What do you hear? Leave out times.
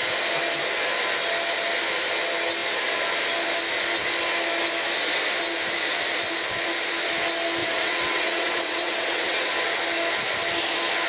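A shop vacuum draws through the dust shoe of a CNC router while the router spindle cuts, making a steady rushing hiss with a thin high whine.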